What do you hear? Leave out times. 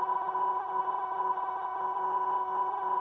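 Steady test-card tone.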